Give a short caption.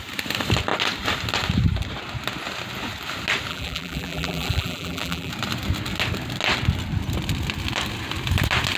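Open fire of dry grass and green chickpea plants crackling, with sharp pops at irregular intervals, as the chickpeas roast in the flames.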